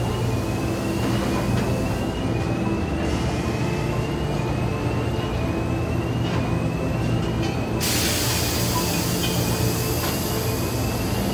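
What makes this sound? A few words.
factory machinery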